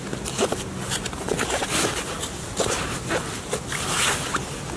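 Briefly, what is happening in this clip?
Osprey 65-litre nylon rucksack being handled and unpacked.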